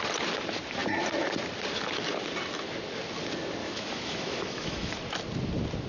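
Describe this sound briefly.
Metal detectorist's digging spade cutting and levering grass turf.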